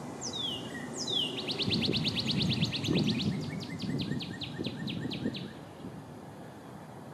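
Male northern cardinal singing: two long down-slurred whistles, then a fast run of short repeated notes that slows toward the end and stops about five and a half seconds in.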